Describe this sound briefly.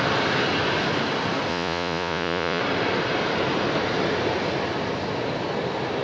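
PKP Intercity passenger carriages rolling past a platform, with a steady, continuous noise of their wheels running on the rails.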